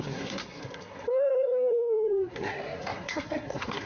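A person's voice giving one long high cry of about a second near the middle, falling slightly in pitch, with rustling and light knocks around it.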